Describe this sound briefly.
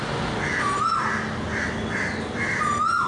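Male Asian koel calling: a whistled note that holds, lifts briefly.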